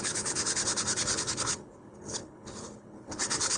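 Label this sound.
sandpaper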